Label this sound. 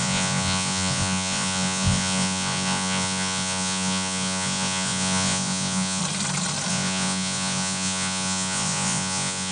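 water filling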